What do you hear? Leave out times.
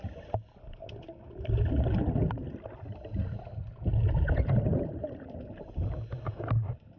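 A diver breathing underwater through a regulator.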